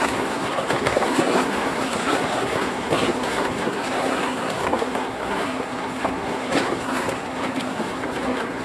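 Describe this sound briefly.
Small lake waves lapping and splashing close by: an uneven run of little slaps and gurgles over a steady wash of water.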